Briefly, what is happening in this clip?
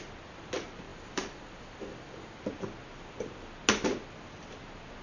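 Plastic pet carrier being handled: a scatter of light clicks and knocks.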